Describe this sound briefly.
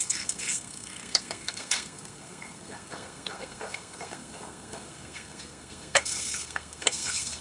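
Siku Control32 radio-controlled John Deere 8345R model tractor.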